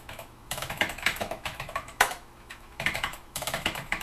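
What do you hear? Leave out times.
Typing on a computer keyboard: quick runs of irregular key clicks with short pauses between them.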